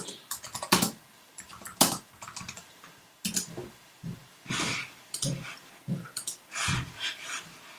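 Typing on a computer keyboard: irregular, separate keystrokes with a few clicks.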